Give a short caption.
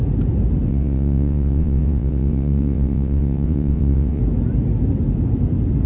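Steady, loud low rumble of engine and airflow noise inside an airliner cabin on approach.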